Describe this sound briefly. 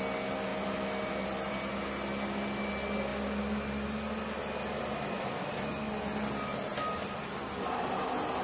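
A Dyson vacuum cleaner runs steadily with a high whine. Its motorised brush head is pushed back and forth over thick carpet, and the loudness swells and dips a little with each stroke. A few faint crackles are heard as grit is sucked up.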